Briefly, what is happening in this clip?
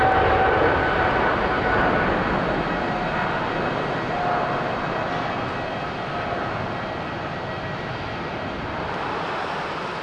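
Boeing 777-300ER's GE90 turbofans at takeoff thrust during the takeoff roll and lift-off: loud jet engine noise with whining tones that slowly fall in pitch.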